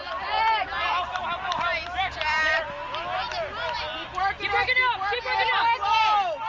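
Many voices calling and shouting over one another: players and teammates on the sideline yelling during a point of an ultimate frisbee game, with no single clear speaker.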